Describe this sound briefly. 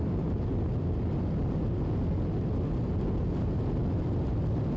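Airbus A320 jet engines and rushing air heard inside the passenger cabin during landing.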